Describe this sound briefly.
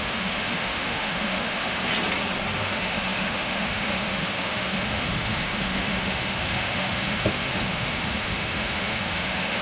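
Steam hissing steadily from the standing Canadian Pacific 2023 steam locomotive.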